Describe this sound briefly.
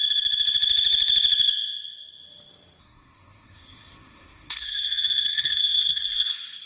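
Common flameback woodpecker calling.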